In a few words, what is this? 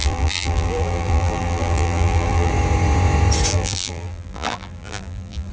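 spray gun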